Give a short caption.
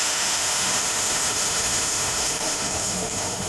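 Water poured into a hot kadai of frying drumsticks and potatoes: a steady sizzle and hiss that slowly dies down as the pan fills.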